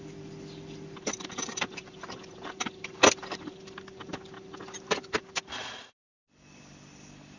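Metal tools clinking and tapping as a boring bar is set up in the boring head of a milling machine: a series of sharp, irregular clicks and knocks, the loudest about three seconds in, over a steady low hum. The sound fades out at about six seconds.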